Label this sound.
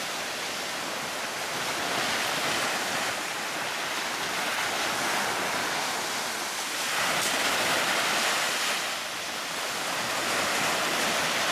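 wind and waves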